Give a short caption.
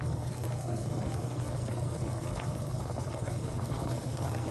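Water in a pot of egg noodles bubbling at a rolling boil while being stirred with a spatula: a steady bubbling hiss with many small scattered pops and clicks, over a steady low hum.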